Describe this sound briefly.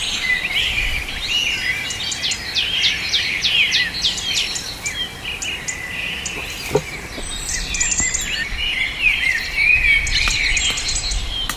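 A chorus of wild birds chirping and calling, many short high chirps overlapping without a break, over a low rumble.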